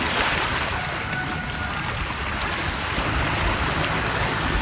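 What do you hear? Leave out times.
Sea surf washing on a pebble shore, a steady rushing noise, with wind buffeting the microphone.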